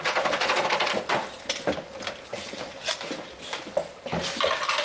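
Irregular clattering and knocking of objects being handled and moved about while rummaging through a cluttered storage room, with a few sharper knocks.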